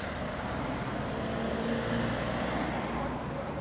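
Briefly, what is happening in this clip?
Cars driving slowly past close by, with engine and tyre noise.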